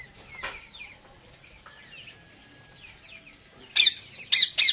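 Chickens and caged birds calling: faint chirps and clucks, a single knock under a second in, then three loud, sharp squawks from about four seconds in.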